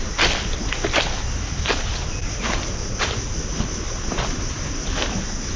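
Footsteps of a hiker walking on a dirt jungle trail covered in fallen leaves, an irregular series of short steps over a steady outdoor background.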